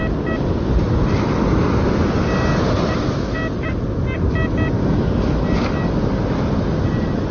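XP Deus 2 metal detector giving repeated short high-pitched beeps as its coil passes back and forth over a target reading 93–94, which the detectorist takes for a coin. Steady surf and wind noise sit underneath.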